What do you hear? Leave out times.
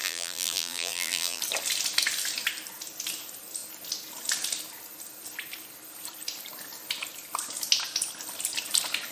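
Tap water running in a thin stream and splashing over hands as they rub and wash under it: a steady rush broken by many small irregular splashes.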